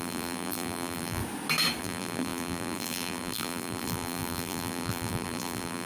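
Someone eating by hand: chewing, with fingers working rice on a stainless steel plate and small clicks from the plate and bangles, the sharpest clink about one and a half seconds in.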